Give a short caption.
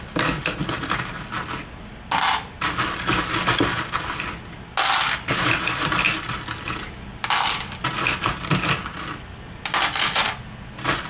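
A handful of small metal charms jingling and clinking again and again as a hand rummages through them in a wooden box and drops them onto a chalkboard, with short pauses between the bursts.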